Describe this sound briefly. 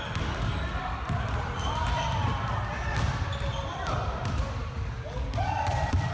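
Several people's voices shouting and talking indistinctly in a gymnasium, with a basketball bouncing on the hardwood floor and sharp knocks now and then.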